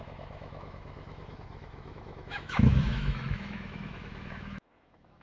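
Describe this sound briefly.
Adventure motorcycles running at low speed as they ride in across the campsite.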